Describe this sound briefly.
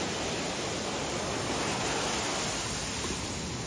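Ocean surf.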